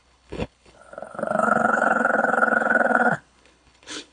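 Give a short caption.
A small dog growling in long, drawn-out growls, four of them with short pauses between; the first slides down in pitch.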